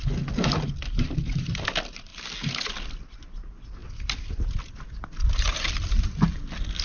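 Dry branches and twigs rattling, scraping and snapping against each other as they are picked up and gathered into an armful of firewood, in uneven bursts of crackles and clicks.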